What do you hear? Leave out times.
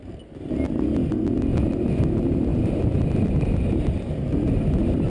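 A motorcycle being ridden through town, heard from a camera on the rider's helmet: the engine running under a heavy, steady rush of air noise.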